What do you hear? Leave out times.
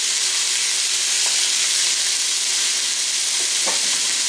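Skillet sizzling steadily as raw Italian sausage and ground beef begin to fry on a bed of sautéing onions and green bell pepper.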